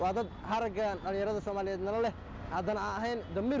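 A man speaking, with street traffic running in the background.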